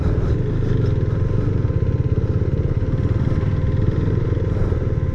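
KTM RC 390's single-cylinder engine running at a steady pace as the motorcycle rides on.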